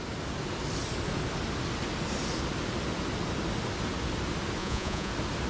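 Mountain stream water rushing, a steady, even wash of noise.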